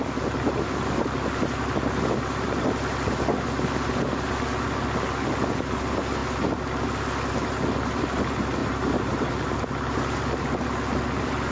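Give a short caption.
Engine of an old wooden fishing boat running steadily under way, an even drone with a constant pitch, with wind buffeting the microphone.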